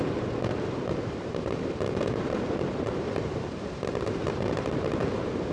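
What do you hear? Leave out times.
Fireworks display: a dense run of shell bursts fades to scattered single bangs.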